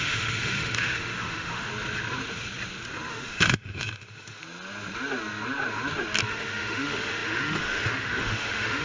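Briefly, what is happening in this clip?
Jet ski engine running at speed, its revs rising and falling constantly as it rides over chop, with the rush of water and spray.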